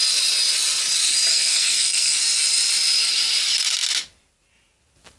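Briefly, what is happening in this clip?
Lego Technic truck's electric motor running its plastic gearing with a steady high whine.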